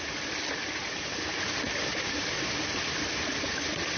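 Creek water running, a steady rush, with one short click a little before halfway through.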